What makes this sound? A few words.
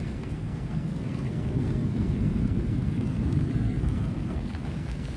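road traffic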